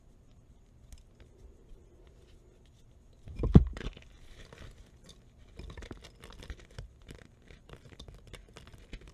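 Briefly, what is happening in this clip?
Dried gym chalk blocks, reformed in plastic containers, being broken and crushed by hand: irregular crisp cracks and crunches as pieces snap, with softer crumbling in between.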